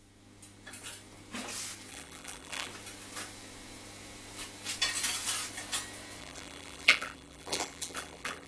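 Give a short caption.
Stick arc welding on a steel rod frame.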